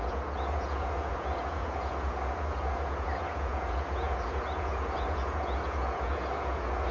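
Small birds chirping over a steady low rumble, with a faint tone pulsing on and off a few times a second.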